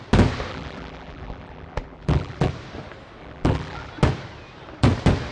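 Aerial fireworks going off: about nine sharp bangs at irregular intervals, several in quick pairs, each trailing off in an echo.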